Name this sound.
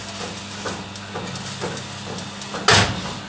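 oven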